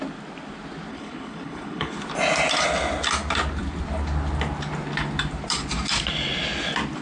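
A wrench loosening the 12 mm pinch bolt on a motorcycle's fork top yoke: from about two seconds in, irregular light metallic clicks and rattles of the tool on the bolt.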